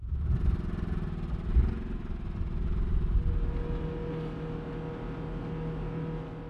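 Polaris General side-by-side UTV engine pulling away and running, heard from inside the cab; its pitch rises and falls over the first few seconds, then holds steady.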